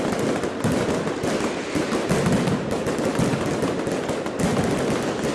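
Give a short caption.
Firecrackers going off in a dense, continuous crackle of rapid bangs with no pause.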